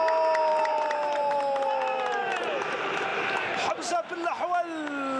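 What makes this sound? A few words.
commentator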